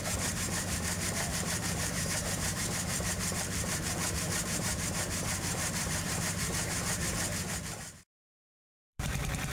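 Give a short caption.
Vintage stationary engine with large flywheels running steadily with a fast, even beat. It drives a long flat belt to a belt-driven saw.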